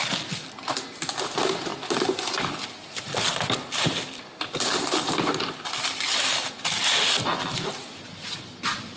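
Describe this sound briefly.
Wet mixing sounds in a stainless steel bowl.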